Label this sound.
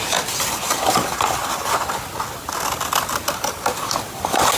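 scissors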